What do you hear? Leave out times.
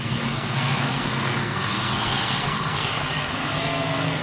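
A pack of dirt-track race cars running laps, their engines a loud, dense din with individual cars revving up and down.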